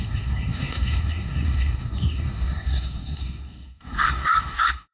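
Birds calling over a low steady rumble, with a few thin chirps, then three quick calls in a row about four seconds in. The sound then cuts off suddenly.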